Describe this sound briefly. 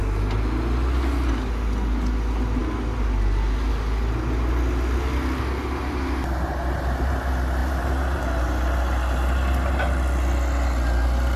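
Diesel engine of a Hyundai Robex 1300W wheeled excavator running steadily under load while it digs and loads soil, with a deep, even engine note throughout.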